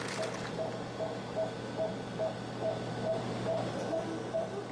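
Operating-room patient monitor beeping with each heartbeat of the sedated child: a short, steady, mid-pitched beep repeating evenly about two and a half times a second, over a low steady equipment hum.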